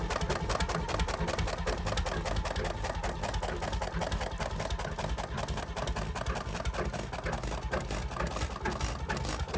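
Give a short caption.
Vintage two-stroke hot-bulb (semi-diesel) stationary engine running steadily, each power stroke heard as a distinct, evenly repeated beat.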